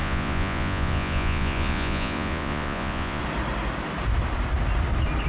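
Wind buffeting the microphone outdoors: a steady rushing noise with a gusty low rumble that swells about four seconds in.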